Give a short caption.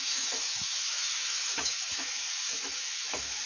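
Grated carrots and milk cream sizzling in a non-stick frying pan as they are stirred together with a spatula. The spatula scrapes and knocks against the pan many times at an irregular pace over a steady sizzle.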